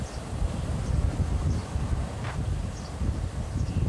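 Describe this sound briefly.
Wind buffeting the microphone in uneven gusts: a low rumble rising and falling.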